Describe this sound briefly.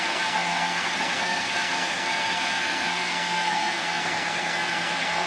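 Food processor running steadily with a constant high motor whine, puréeing frozen banana chunks that are nearly smooth and creamy.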